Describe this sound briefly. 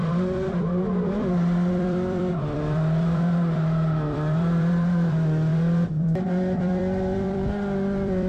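Drift car's engine heard from inside the cabin, held high in the revs while its pitch keeps rising and falling as the throttle is worked through drifts.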